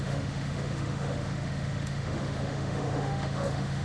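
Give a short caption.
Heavy machinery running steadily: the diesel engines of an excavator and a concrete mixer truck give a constant low drone with a steady hum.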